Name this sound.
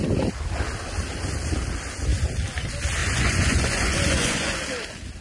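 skis on snow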